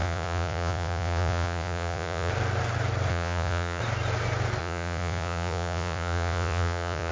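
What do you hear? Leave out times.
Open-air countryside ambience beside a wheat field: a steady low rumble with a soft, even hiss above it, as wind moves through the wheat.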